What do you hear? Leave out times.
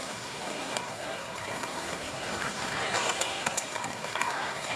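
Spectators at a track race shouting and calling out, in short high voices over a steady outdoor hiss.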